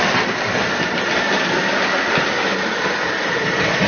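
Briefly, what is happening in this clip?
Hornby OO-gauge LMS Black Five model locomotive running slowly on its track: a steady electric whirring with a steady high whine. It is a 40-year-old model on its first run, sluggish while it beds in.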